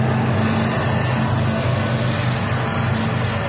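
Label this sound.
freight train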